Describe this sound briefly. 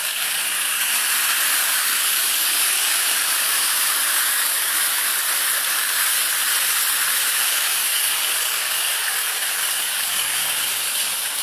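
Mitsubishi Pajero driving through slushy, water-filled ruts, its tyres splashing and churning through mud and meltwater, growing louder as it comes close and passes, with its engine running low underneath.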